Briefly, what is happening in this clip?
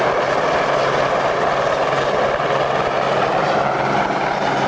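Helicopter hovering with an underslung load, its rotor and turbine running in a steady, continuous drone.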